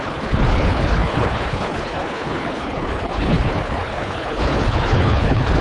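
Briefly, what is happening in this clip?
Fast mountain river rushing over rocks and rapids, a steady loud rush of water.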